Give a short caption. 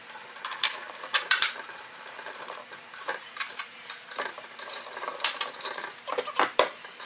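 Steel hex key and connector parts working in an aluminium truss cube's corner fitting.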